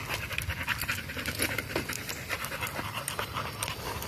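Pit bulls panting as they walk on leash, with scattered light clicks and one sharper click near the end.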